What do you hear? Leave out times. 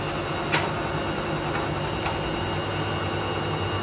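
Beko WM5122S washing machine spinning its drum in the interim spin between wash and rinse: a steady motor hum with a high whine.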